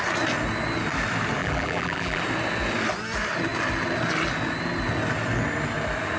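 Braun electric hand blender running steadily while it purées thick cooked wheat porridge in a steel pot, with a few brief sharper noises along the way.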